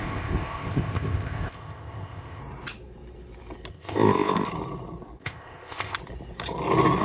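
Wind noise on the microphone and street sound for about two seconds. Then a glass water bong bubbling twice as smoke is drawn through it, each draw about a second long, with a few sharp clicks in between.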